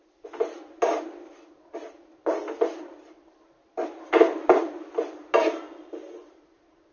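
Wooden spatula scraping and tapping in a nonstick frying pan while stirring dry desiccated coconut as it roasts. The strokes are short and irregular, about one or two a second, come thickest from about four seconds in, and stop shortly before the end.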